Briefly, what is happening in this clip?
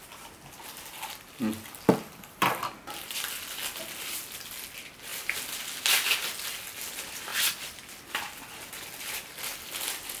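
Plastic-gloved hands handling and opening a plastic pack of pickled side dish: crinkling plastic with scattered sharp clicks and knocks.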